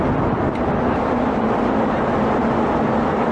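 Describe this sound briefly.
F-16 fighter jet's engine running, a steady rushing noise with no clear pitch.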